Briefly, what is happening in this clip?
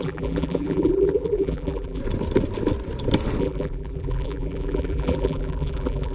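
Langfeite L8S dual-motor electric scooter riding over rough ground.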